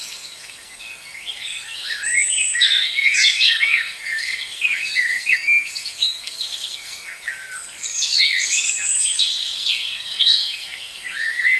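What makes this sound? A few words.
bird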